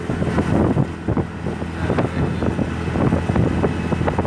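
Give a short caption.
Auto rickshaw engine running at high road speed, heard from inside the cab.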